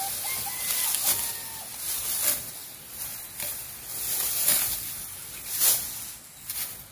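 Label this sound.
sickle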